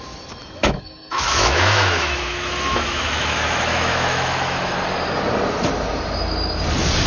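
Two sharp knocks, then about a second and a half in a car engine revs and settles into a steady run as the car drives away, engine drone and road noise continuing.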